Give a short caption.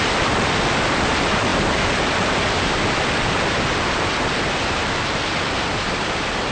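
Steady hiss of static-like noise spread across all pitches.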